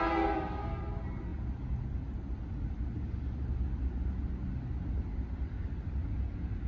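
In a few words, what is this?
train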